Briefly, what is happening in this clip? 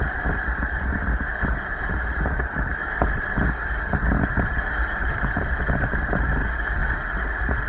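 Bicycle rattling over a rough, cracked and patched lane, with many small irregular knocks, over a steady rumble of wind on the camera microphone.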